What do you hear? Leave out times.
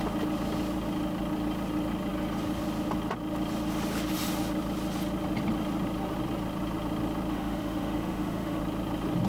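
Car engine idling steadily, heard from inside the cabin while stopped.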